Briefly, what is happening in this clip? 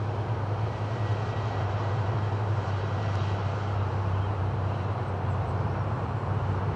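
Steady jet-aircraft engine noise across the airfield.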